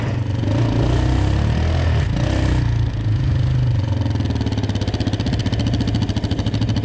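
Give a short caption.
Yamaha Raptor 700R ATV's single-cylinder engine, fitted with a Monster aftermarket exhaust, running steadily at low speed close to the microphone.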